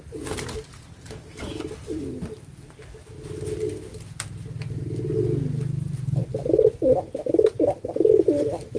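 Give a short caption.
Domestic racing pigeons cooing close by: a low, rolling coo through the first part.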